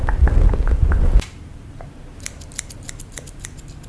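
Loud rubbing noise close on the microphone that cuts off suddenly about one and a half seconds in, followed by small metal scissors snipping rapidly near the mic, about a dozen crisp snips in under two seconds.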